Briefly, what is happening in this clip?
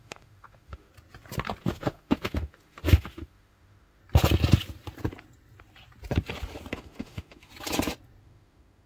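Baby chinchillas scampering and hopping on a cloth-covered pen floor: irregular rustling and crinkling, with scattered sharp scratches and taps.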